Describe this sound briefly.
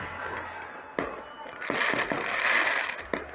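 Fireworks display: a run of sharp bangs from shells bursting overhead, irregularly spaced.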